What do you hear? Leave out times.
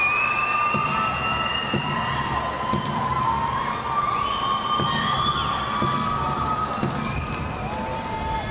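Stadium crowd cheering and shouting.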